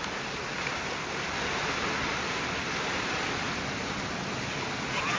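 Small ocean waves breaking and washing up a sandy beach: a steady rush of surf, a little louder from about one and a half seconds in.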